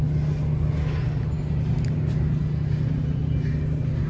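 A steady low hum under a constant rush of background noise, with no distinct events.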